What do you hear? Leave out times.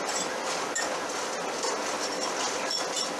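Fork clinking faintly against a Corningware dish while scrambling microwaved eggs: a few soft, scattered clicks.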